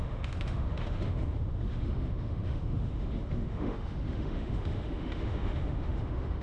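Wind buffeting the microphone of a moving bicycle, a steady loud low rumble, with faint rolling noise from the ride.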